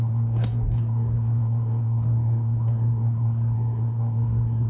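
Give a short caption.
A steady low hum, with a few faint clicks and rustles as a banana is handled and peeled.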